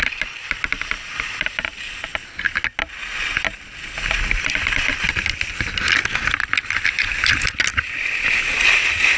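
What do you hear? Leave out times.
Skis scraping and hissing over packed snow while skiing downhill.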